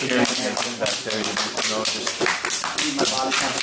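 Hands slapping and patting tanning cream onto bare skin: quick, irregular sharp slaps, about three or four a second, over people talking.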